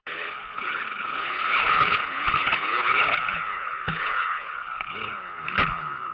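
Dirt bike engine revving up and down hard as the bike ploughs through deep water, with water splashing and a few sharp knocks.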